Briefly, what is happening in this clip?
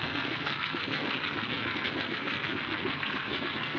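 Aircraft radial propeller engines running steadily and loudly on the ground.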